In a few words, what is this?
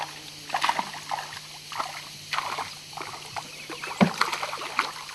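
water splashing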